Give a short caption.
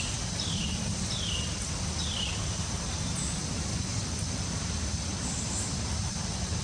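A small animal calling.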